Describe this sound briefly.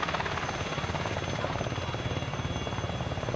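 Mil Mi-17 Hip helicopter in flight.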